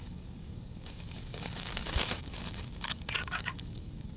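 Scratchy rustling and crinkling of hands handling a small catfish right against the microphone, with grass brushing the camera lying on the ground. The bursts start about a second in, are loudest in the middle and die away near the end.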